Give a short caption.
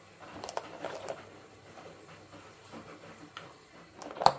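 Miniature toy kitchen utensils and their card-and-plastic packaging handled by hand: light rustling and small clicks.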